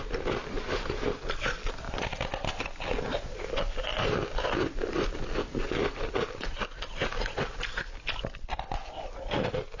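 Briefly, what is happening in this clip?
Close-miked biting and chewing of foam ice: a dense run of crisp crunches and crackles.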